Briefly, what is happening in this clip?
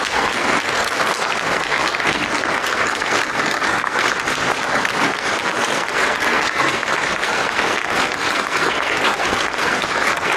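An audience applauding: the clapping breaks out all at once and keeps going steadily as one long round.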